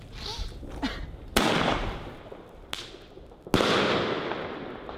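Funke Tempest 30 mm mortar tube (Bombenrohr) firing a single shell. A loud thump as the shell launches about one and a half seconds in is followed about two seconds later by a louder bang as it bursts, each trailing off in a long echoing rumble, with a short sharp crack between them.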